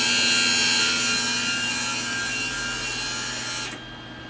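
MIG welder's wire-feed drive motor running, pulling wire off the spool through the drive rolls, then stopping suddenly about four seconds in. The wire is feeding properly again.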